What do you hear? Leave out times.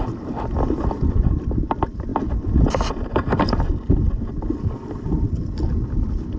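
Wind buffeting the microphone as a steady low rumble.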